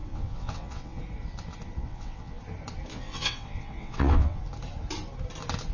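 Kitchen vessels and utensils being handled: scattered light clicks and taps, with a louder knock about four seconds in.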